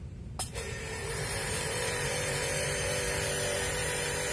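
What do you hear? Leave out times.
Pressure washer running and spraying water onto an aluminium engine cylinder head: a steady hiss of the jet over the whine of the pump motor.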